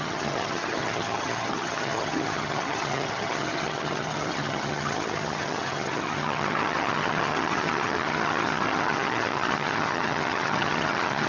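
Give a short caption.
River water rushing steadily over rocks in a shallow riffle.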